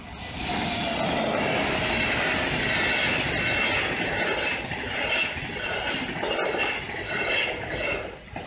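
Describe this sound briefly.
IC Berlin intercity train, hauled by an NS 1700 electric locomotive, passing at speed with a rhythmic clatter of wheels over the rails.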